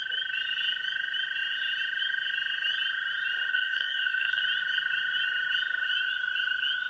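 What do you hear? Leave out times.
Spring frog chorus: spring peepers calling in a dense, fast, high-pitched peeping.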